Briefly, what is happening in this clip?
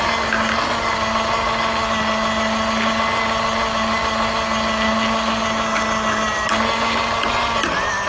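Small battery-powered mini washing machine's motor whirring steadily as it spins soapy water around a makeup brush held in its drum.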